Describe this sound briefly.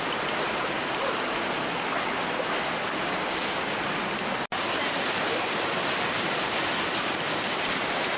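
Steady rush of a mountain stream through a narrow rock canyon.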